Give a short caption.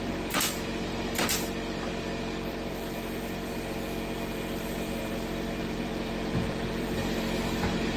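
Pneumatic nailer firing nails into wooden ceiling boards: a series of sharp, irregular shots.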